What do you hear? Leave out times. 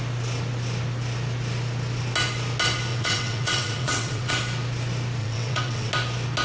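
Hand hammer striking a red-hot 5160 steel knife blank on an anvil, each blow ringing, to straighten and define the blade's spine.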